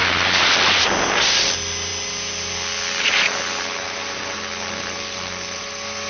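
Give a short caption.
Align T-REX 500 electric RC helicopter running, heard from a camera on its nose: a steady high whine from the motor and gears over the hum of the rotor.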